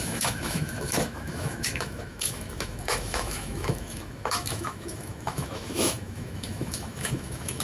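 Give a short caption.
Eating sounds close to the microphone: irregular wet smacks and clicks of chewing, with fingers mixing rice by hand.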